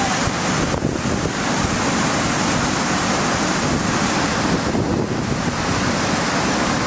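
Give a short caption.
Steady rushing wind blowing across the microphone on an open mountainside, the hiss dipping slightly now and then.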